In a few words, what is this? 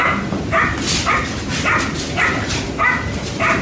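dog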